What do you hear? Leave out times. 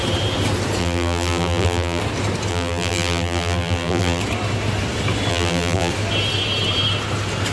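Steady low hum of a roller ice cream machine's motor, with four sharp knocks spread through and a few brief high-pitched tones.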